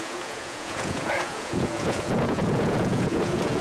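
Wind buffeting the camera's microphone, growing stronger about halfway through.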